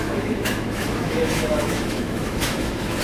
Woodside, Queens, NY, USA - Zahner's Cash And Carry Restaurant Supply
In the cutlery aisle of Zahner's Cash and Carry